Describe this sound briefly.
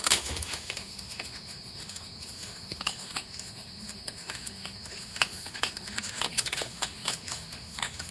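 Raccoons chewing and crunching food from a plastic feeder bowl: irregular crisp crunches and clicks.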